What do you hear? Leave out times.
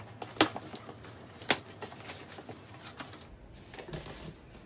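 A cardboard shipping box being opened by hand.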